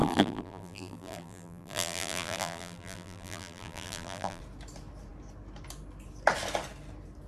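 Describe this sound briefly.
Small plastic toy parts handled in the hands, making scattered clicks and taps.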